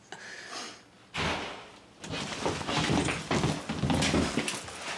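Bumps, knocks and rustling as a small wooden wall access hatch is handled and pulled open: a sharp knock about a second in, then a busy stretch of knocking and scuffling from about two seconds in.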